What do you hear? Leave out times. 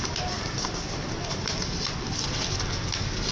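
Thin origami paper crackling and rustling as it is folded and creased by hand.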